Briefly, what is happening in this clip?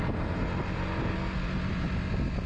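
Car engine running steadily while driving, over a constant rush of tyre and wind noise.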